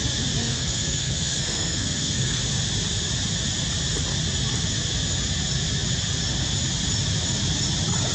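Steady hissing background noise with no distinct events, and a brief short tone right at the start.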